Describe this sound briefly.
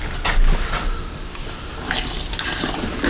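Dead channel catfish being handled and shifted in a plastic cooler.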